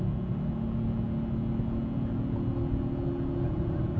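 A steady low rumble with a few steady droning tones, like a motor running without a break.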